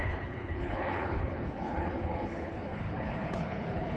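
A loud, steady mechanical rumble with a faint steady whine over it, like an engine running close by.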